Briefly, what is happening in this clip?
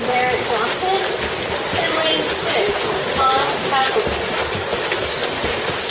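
Freestyle swimmers churning the water in a sprint race, a steady splashing wash, with people calling and shouting over it.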